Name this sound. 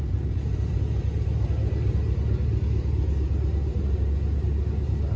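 car engine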